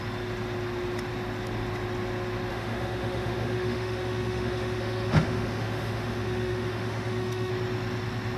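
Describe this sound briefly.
Steady drone of a truck-mounted tree-felling crane's engine running.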